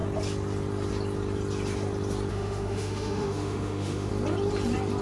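Steady low hum with faint water trickling and dripping.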